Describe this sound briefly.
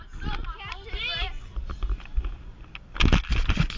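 Children's voices, shouting and chattering.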